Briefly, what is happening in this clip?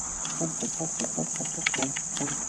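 Steady high-pitched chorus of insects, with a run of light clicks and taps as hands work the plastic case of a trail camera.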